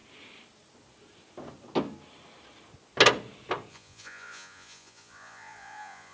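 A few sharp metal clunks as the hood of a 1986 Nissan Datsun Sakura is unlatched and raised, the loudest about two and a half seconds in. A rooster crows faintly near the end.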